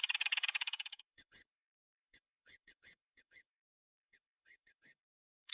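Animal calls: a rapid rattling trill about a second long, then about a dozen short, shrill, high whistles in uneven groups. The rattle starts again near the end.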